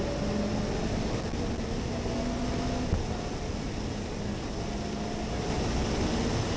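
Rally car engine pulling hard at high revs, heard inside the cabin: its pitch climbs and breaks off several times at the gear changes, over loud road and wind noise.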